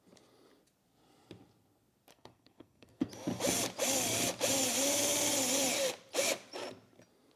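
Cordless drill/driver driving a metal screw through a steel mounting bracket into the back of an absorber panel: a steady motor whine about three seconds in, lasting about three seconds with its pitch wavering slightly under load, then one brief second burst. Before it, only faint clicks of the screw being set in place.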